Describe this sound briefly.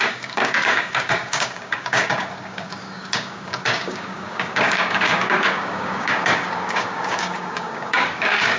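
Metal corner fixings of a wall clock's acrylic face panel being unscrewed by hand: clusters of small clicks, taps and scrapes.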